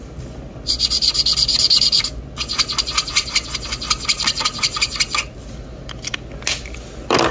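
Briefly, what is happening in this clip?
Felt-tip marker scribbling on a paper sheet, fast back-and-forth colouring strokes in runs, with a few sharp knocks in between.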